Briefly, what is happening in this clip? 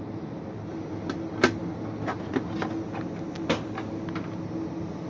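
A plastic dustbin with a lid being handled on a shelf: a few light plastic clacks and knocks.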